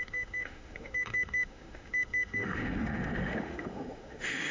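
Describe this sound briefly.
Scuba diver breathing through a regulator underwater.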